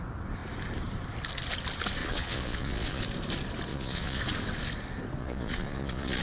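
Wind buffeting the microphone on a fishing kayak on open water, with water sloshing. From about a second in, scattered sharp clicks and small splashes run over the rumble.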